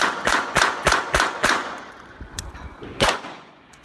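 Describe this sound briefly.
Handgun shots.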